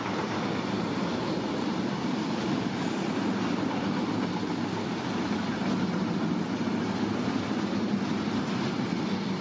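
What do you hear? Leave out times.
A train passing close by on the main line: a steady, loud rolling noise of wheels on rail.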